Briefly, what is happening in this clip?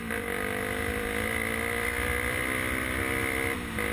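Honda XR 250 Tornado's single-cylinder four-stroke engine accelerating hard under load. Its pitch climbs and drops back at each gear change, several times over, and a few sharp knocks come through.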